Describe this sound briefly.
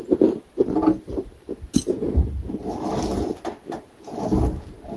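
Sawn lumber being handled and loaded.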